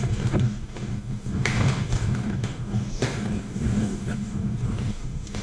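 Heavy rubber-jacketed power cable being pulled off a pile and dragged across a concrete floor: a continuous low scraping rumble with a few knocks as the cable slaps down.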